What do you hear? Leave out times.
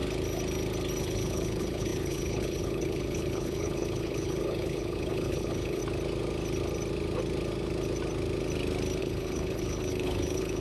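Barreto 912 walk-behind trencher running steadily under load, its engine holding an even speed while the digging chain cuts a trench through rocky soil.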